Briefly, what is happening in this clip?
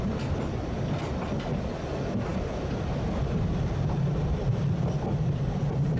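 750 mm narrow-gauge railway carriage rolling along the track: a steady rumble and clatter of wheels on rails with some wheel squeal.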